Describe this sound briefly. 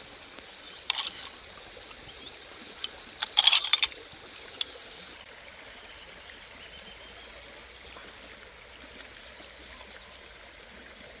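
Outdoor cooking sounds: a steady hiss with scattered sharp clicks and clinks.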